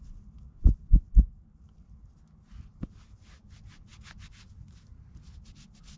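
Hands unfolding a moist towelette and rubbing it over the fingers, with soft rustling and crinkling in many short strokes. Three loud, dull thumps come close together about half a second in.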